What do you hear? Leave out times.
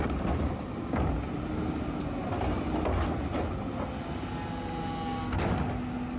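New Way rear-loader garbage truck running, its hydraulic packer whining steadily in several long stretches over the engine's drone as the load is compacted. Sharp bangs come now and then as carts are tipped and knocked against the hopper.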